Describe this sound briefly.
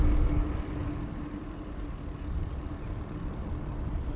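Wind buffeting the microphone while riding a bicycle, with a steady hum underneath.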